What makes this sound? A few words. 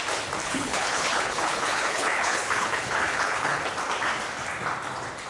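applause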